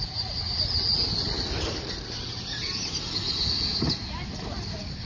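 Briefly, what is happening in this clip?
Radio-controlled monster trucks racing on a dirt course, their electric motors whining high and rising and falling in pitch with the throttle.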